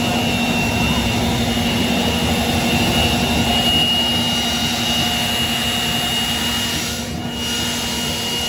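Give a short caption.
A steady machine drone with a constant high whine over a low hum, running throughout.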